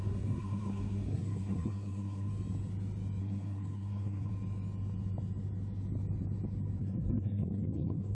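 A steady low rumble throughout. Over it, the thin high drone of an RC PC-6 Porter model plane's motor fades out about one and a half seconds in as the plane flies off.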